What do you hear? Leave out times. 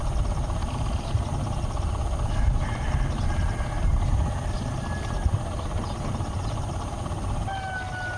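Low, steady rumble of an erupting volcano, with faint bird calls over it.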